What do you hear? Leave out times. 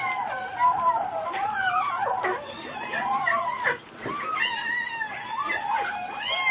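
A litter of young kittens mewing over and over as they eat, many high calls overlapping.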